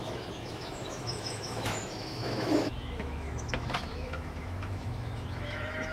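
Countryside ambience: small birds chirping on and off over a low steady rumble, with a few faint knocks.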